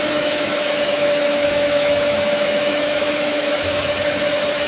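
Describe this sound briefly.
Small electric stand mixer running at a steady speed, mixing bagel dough; its motor gives an even hum and whir throughout.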